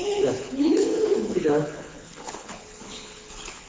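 Mostly speech: voices calling out during the first two seconds, then a quieter stretch with a few faint knocks.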